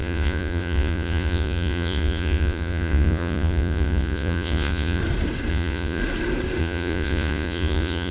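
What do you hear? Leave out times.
Wind buffeting the microphone and bicycle tyres rumbling on a path during a steady ride, with a thin steady whine throughout and a few faint bird chirps.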